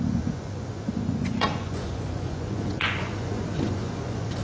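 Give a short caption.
Snooker balls.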